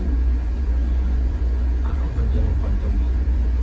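A steady low hum, with faint voices about two seconds in.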